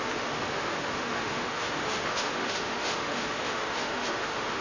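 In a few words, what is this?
nail file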